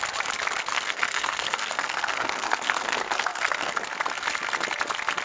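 Crowd applauding, a dense steady patter of many hands clapping.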